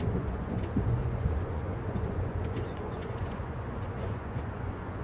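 Steady rushing outdoor background noise, with faint, quick high chirps in little groups of three, repeating every half second to a second.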